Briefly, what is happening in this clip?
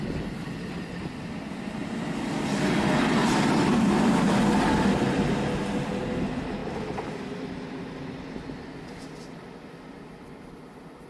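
New Jersey Transit passenger train passing.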